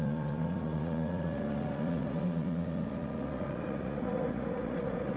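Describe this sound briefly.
MRAP armoured vehicle's diesel engine and drivetrain running under way, heard from inside the cabin: a steady low drone with a whine that slowly rises in pitch.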